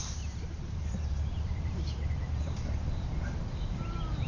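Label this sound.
golf club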